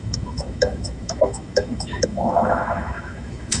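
Kahoot quiz countdown timer ticking faintly at about three ticks a second as the clock runs down to zero, stopping a little over two seconds in. A brief soft rush follows, and a sharp click comes near the end.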